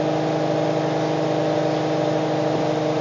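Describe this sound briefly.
An induction motor spinning the six-pole rotor of an experimental eight-coil generator, running at a steady speed with an even whirring hum made of several steady tones.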